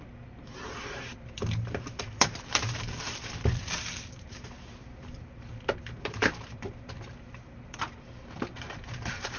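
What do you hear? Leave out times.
Trading card packs being torn open by hand: wrappers tearing and crinkling in several bouts, among scattered sharp taps and clicks of cards being handled.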